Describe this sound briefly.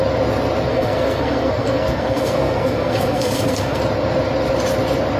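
Steady room hum with a faint steady tone, and a few soft clicks and rustles of artificial flower stems being handled and pushed into an arrangement.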